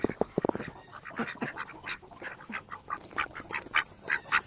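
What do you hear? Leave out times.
A white domestic duck quacking close up while she begs excitedly for peas.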